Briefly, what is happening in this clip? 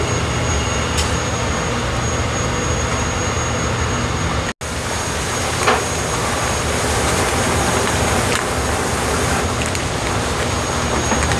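Steady noise of a commercial kitchen's gas burners heating black earthenware pots, with scattered short clinks and knocks of the pots and metal utensils.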